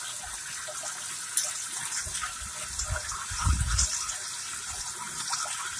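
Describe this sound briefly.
Water churning and splashing inside a vortex fountain's clear column, kept swirling by a 12 V pump.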